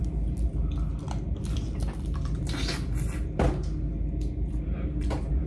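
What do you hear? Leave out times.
Boiled crawfish being peeled by hand and eaten close to the microphone: shells cracking and crackling, wet squishing and chewing, in short irregular bursts with a few sharper cracks.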